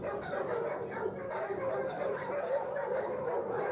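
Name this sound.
dogs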